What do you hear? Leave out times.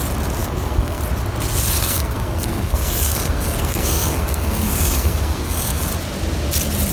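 A large dry leaf used as a cat toy rustling and scraping on the pavement in several short bursts, over a faint steady low rumble.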